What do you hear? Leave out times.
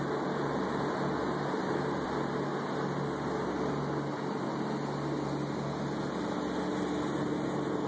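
Engines of a 34-foot Albemarle sportfishing boat running steadily under way: a constant drone under a rush of wake water and wind.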